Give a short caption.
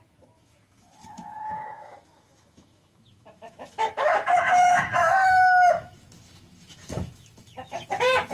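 Young chickens.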